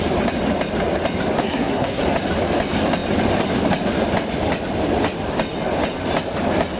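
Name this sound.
freight train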